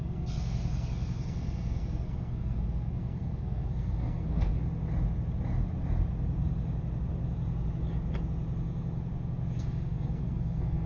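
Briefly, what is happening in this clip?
Heavy diesel engines idling steadily.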